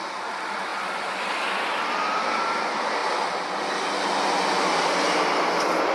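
A heavy lorry approaching on the road, its tyre and engine noise a steady rush that grows gradually louder.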